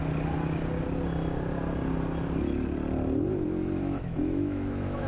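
Motorcycle engine running at low speed, revving up and back down a couple of times around the middle.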